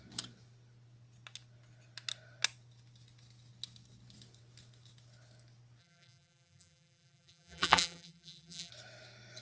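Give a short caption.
Scattered small clicks and taps of a screwdriver working the screw terminals of a W1209 thermostat board as wires are fitted.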